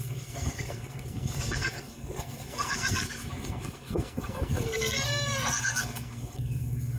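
Goat kids bleating: a few short bleats, then one longer wavering bleat about four and a half seconds in, with a sharp knock a little before it. A steady low hum runs underneath.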